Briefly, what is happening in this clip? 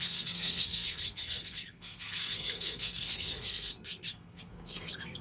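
Cockatiels chirping and chattering in a dense, continuous stream of short calls, with a few brief pauses.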